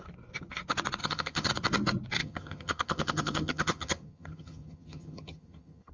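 Rapid scratching strokes of a hand tool working across the face of a carved stone seal, about eight a second, fading out after about four seconds.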